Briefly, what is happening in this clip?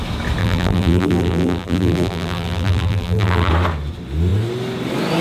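A 1994 Toyota Supra's straight-six engine revving and pulling away, its pitch climbing and dropping again and again as it accelerates.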